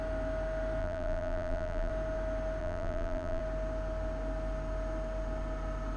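A steady pure tone held unchanged, like a sustained tuning-fork note, over a faint low hum.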